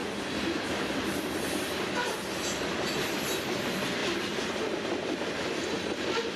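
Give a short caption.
Covered hopper cars of a freight train rolling past close by, their steel wheels clicking and rumbling over the rails in a steady, loud stream of noise.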